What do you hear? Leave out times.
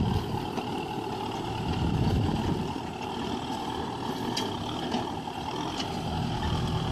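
Kubota M6040SU tractor's diesel engine running steadily as the tractor drives over rough ground towing a trailer, with a few brief louder swells.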